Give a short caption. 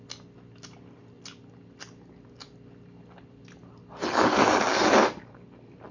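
A person chewing food with a run of small wet mouth clicks.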